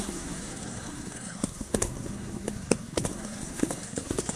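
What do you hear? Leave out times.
Trials motorcycle engine pulling over rough rocky ground, its revs rising and falling again and again with short bursts of throttle. Frequent sharp clicks and knocks run through it.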